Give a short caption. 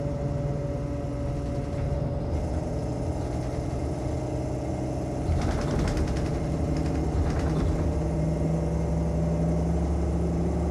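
Diesel engine and ZF Ecolife automatic gearbox of a MAN Lion's City LE city bus heard from inside the passenger cabin while driving. The engine note steps up and down several times as the gearbox changes gear.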